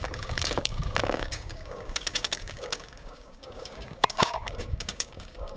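Wind buffeting a body-worn camera's microphone, with a run of sharp clicks and rattles. The clicks come in dense clusters, the thickest a little over one and a half seconds in.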